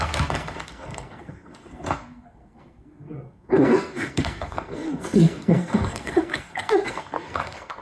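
Rustling and handling of clothes and make-up things, a short lull, then a woman's quiet, broken laughter with murmured voice from about three and a half seconds in.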